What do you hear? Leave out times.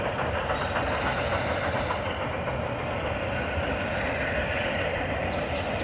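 Steam-hauled train approaching from a distance: a steady rumble that grows slowly louder. Small birds sing short, rapid high trills several times over it.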